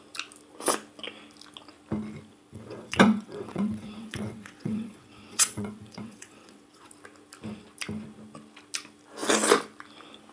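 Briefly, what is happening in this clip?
Close-miked mouth sounds of someone eating ogbono soup and fufu.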